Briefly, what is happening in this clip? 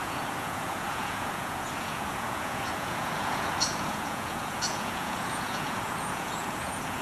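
Small birds calling in a winter dawn chorus.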